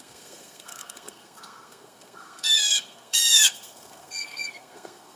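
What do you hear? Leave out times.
Blue jays calling.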